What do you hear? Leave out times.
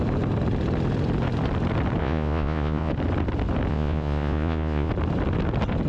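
Harley-Davidson V-twin motorcycle engine running steadily at cruising speed, mixed with wind rushing over the microphone.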